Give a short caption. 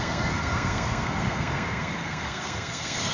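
Ocean surf breaking and washing up a sandy beach.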